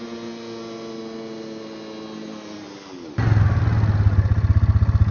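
Four-wheeler engine running, a steady hum that dips slightly in pitch; about three and a half seconds in it jumps suddenly to a much louder, deeper rumble with a fast, even pulse.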